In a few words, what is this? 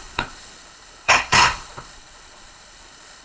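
mallet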